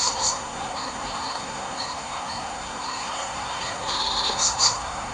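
Small garden birds calling: a short, high, rapid phrase at the start, repeated about three and a half seconds in, with a string of thin, high single notes in between.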